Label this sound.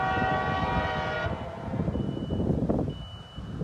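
train horn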